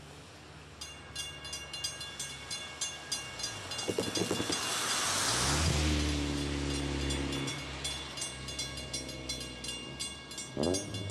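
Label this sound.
crossing horn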